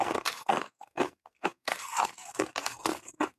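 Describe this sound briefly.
Crunching of packed crushed ice being bitten off a large lump and chewed, in dense runs of sharp crunches with short pauses between bites.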